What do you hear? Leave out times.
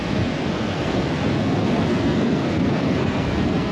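Strong calima sandstorm wind buffeting the microphone, a low rumbling rush that rises and falls in gusts, with surf on the beach mixed in.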